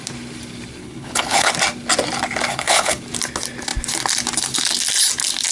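Foil trading-card packs crinkling as they are handled and pulled from the box, starting about a second in after a couple of soft clicks.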